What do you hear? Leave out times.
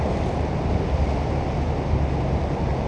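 Steady rush of river water and wind buffeting the microphone, with a low steady hum from the jet boat's engine underneath.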